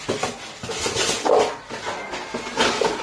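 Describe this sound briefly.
Glass bowl and plastic parts of an electric food chopper handled on a stone countertop.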